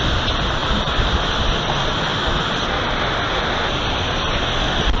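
A steady rushing noise with an uneven low rumble beneath it.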